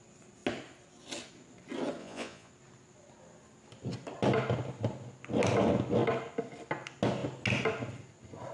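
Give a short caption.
Handling noises of food and packaging on a tabletop: a few sharp knocks and clicks.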